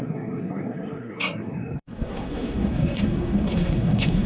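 A few short, breathy meows from a tabby cat that has lost its voice, coming out hoarse and nearly toneless. After a cut about halfway, a steady low rumble runs underneath.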